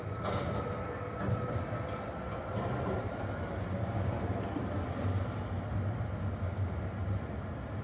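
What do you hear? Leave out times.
City trams running through a street junction: a steady rumble of steel wheels on rail with a faint electric whine that rises and falls in pitch.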